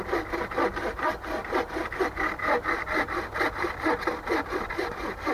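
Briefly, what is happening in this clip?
Home-made bow saw cutting through a log on a sawbuck: a steady, even rhythm of back-and-forth strokes of the blade through the wood.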